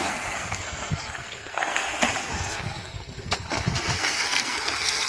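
River water splashing and sloshing around people swimming and bathing in it: a steady rushing hiss broken by scattered small splashes.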